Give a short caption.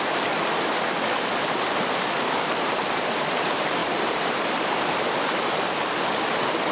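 Mountain stream rushing over rocks and small cascades, a steady, even rush of water.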